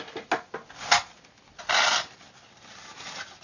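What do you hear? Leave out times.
Tissue paper and polystyrene foam packaging being handled.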